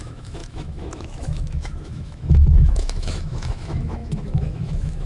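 Banana peel being torn and pulled back in strips close to a microphone, with soft crackling tears and a dull thump of handling about two and a half seconds in.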